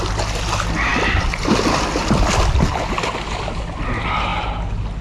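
Water splashing and sloshing around a landing net as a black drum is netted beside a kayak, with scattered knocks and two brief squeaks.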